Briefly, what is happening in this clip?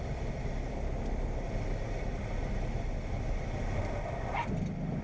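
Cessna 172M's four-cylinder Lycoming engine running at low power, heard from inside the cabin during landing and rollout, a steady low drone.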